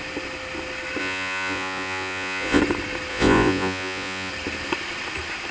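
Wind rushing over the action camera's microphone in flight under a tandem paraglider, a steady low buffeting. A few sharp knocks come near the middle, and a faint steady tone fades out about five seconds in.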